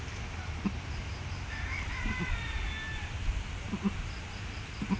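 A mother goat tending her newborn kid: a few soft, short low grunts spread through a quiet stretch, with a faint high call about two seconds in.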